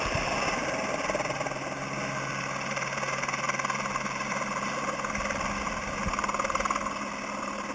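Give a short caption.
Helicopter flying overhead with a slung load of stone.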